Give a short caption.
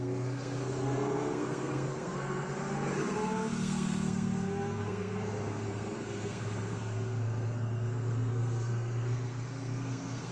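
Engine of a vintage Sultana coach bus driving ahead in traffic, heard from a car following behind. A steady low drone, with the engine note climbing in pitch a few times as the bus accelerates.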